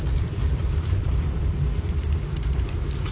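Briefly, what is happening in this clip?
Car driving slowly, its engine and tyres giving a steady low rumble heard from inside the cabin.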